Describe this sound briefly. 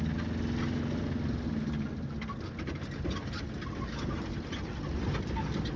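Small vehicle's engine running while driving, heard from inside the cabin, with occasional clicks and rattles.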